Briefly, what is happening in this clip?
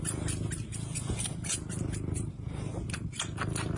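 A cat chewing gently on a person's finger, close to the microphone: rapid, irregular sharp clicks from its mouth and teeth over a steady low rumble.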